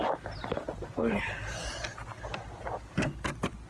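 Mostly quiet, with a few short knocks or clicks and brief faint voices; one short word is spoken near the end.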